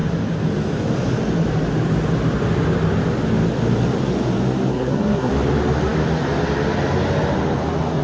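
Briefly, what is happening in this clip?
Mini bike engine running on track, its pitch rising and falling as the rider works the throttle.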